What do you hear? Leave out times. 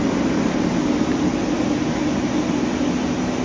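Steady machinery hum and hiss with a low constant tone, unchanging throughout.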